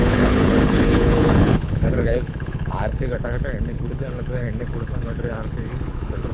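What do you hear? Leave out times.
A KTM RC sport bike's single-cylinder engine.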